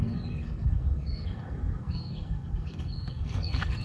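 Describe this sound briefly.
Outdoor ambience of a low, steady wind rumble on the microphone.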